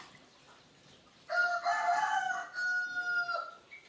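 A rooster crowing once, starting about one and a half seconds in: a single crow of a bit over two seconds that ends on a long held note.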